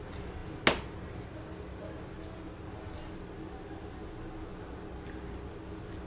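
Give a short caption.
Fingers mixing and squeezing rice with curry on a steel plate.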